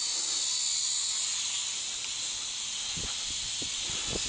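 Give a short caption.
Small toy quadcopter's propellers whirring high-pitched at full throttle as it struggles against the wind, the pitch wavering slightly.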